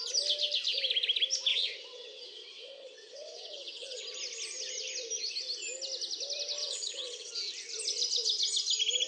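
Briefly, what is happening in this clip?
Songbirds singing.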